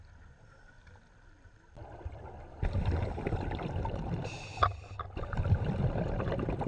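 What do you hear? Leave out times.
Scuba regulator breathing heard underwater: hissing inhalations alternating with long stretches of bubbling, rumbling exhalation.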